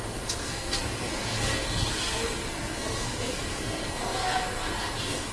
The group gets ready before our day ride